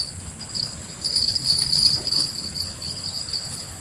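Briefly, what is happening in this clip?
Insects chirping.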